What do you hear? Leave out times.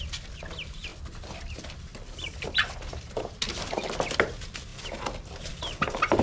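Young Australorp and Rhode Island Red chickens cheeping and clucking in short, high chirps scattered throughout.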